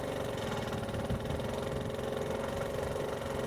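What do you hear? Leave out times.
Motorcycle engine running with a typical crankshaft big-end noise, the sign of a worn big-end bearing, damaged cage or crank pin, or lack of lubrication.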